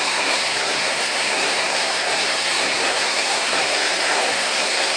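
A steady rushing hiss, even and unbroken.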